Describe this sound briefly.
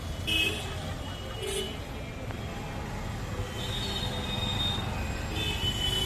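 Busy street traffic with engines running and vehicle horns honking over it.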